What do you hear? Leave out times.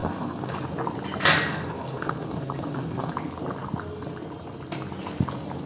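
Thick potato curry gravy bubbling and simmering in a metal kadai, with a few light clicks of a spatula.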